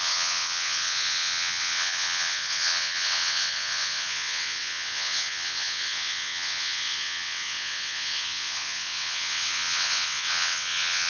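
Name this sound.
electric trimmer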